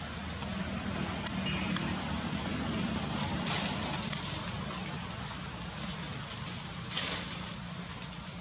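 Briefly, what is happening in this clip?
Dry leaf litter rustling and crackling in short bursts as monkeys move and handle things in it, over a steady low hum of an engine running throughout.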